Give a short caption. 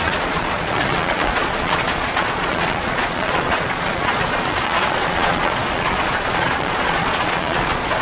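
Steady rain falling and splashing on a surface: an even, dense hiss with scattered sharper drop ticks.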